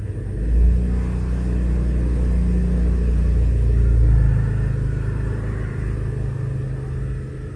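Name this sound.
vehicle engine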